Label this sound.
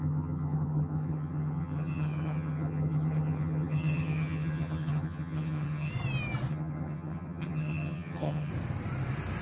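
cat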